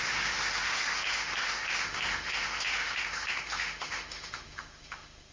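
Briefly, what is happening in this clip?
Audience applauding steadily.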